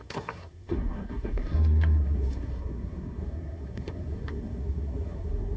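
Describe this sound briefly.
Car engine started with a push-button: a few light clicks.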